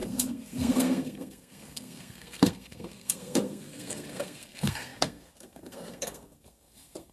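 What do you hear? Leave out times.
Metal knocks, clicks and scraping from a rack-mounted computer chassis and its rails being shifted and worked loose in a rack cabinet.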